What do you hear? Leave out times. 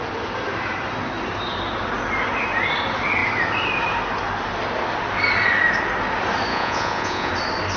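Small birds chirping in short, scattered calls over a steady low background rumble.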